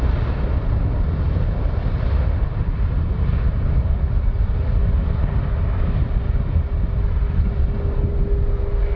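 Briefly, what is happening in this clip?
Jet engines of an Airbus A350, Rolls-Royce Trent XWBs, running as the airliner taxis: a steady loud rumble.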